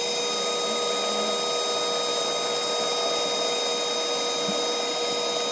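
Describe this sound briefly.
Electric hot-air charcoal lighter running steadily, a fan whine with a rush of air, blowing into lump charcoal to light it.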